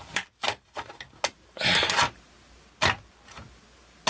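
Plastic RC buggy body shell being handled and set down onto the chassis: a string of short, sharp clicks and knocks, with a brief scrape about two seconds in.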